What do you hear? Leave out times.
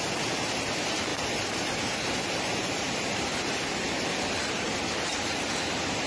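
A steady, even rushing noise with a few faint clicks.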